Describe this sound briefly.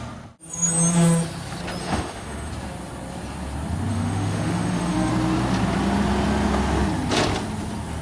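Natural-gas automated side-loader garbage truck working its hydraulic arm: the engine revs up and falls back again and again as the arm grabs, lifts and tips wheeled trash carts, with sharp knocks and clanks of the carts against the arm and hopper.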